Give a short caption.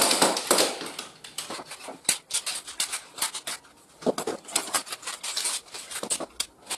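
Metal tube legs of a folding camping cot being fitted together by hand.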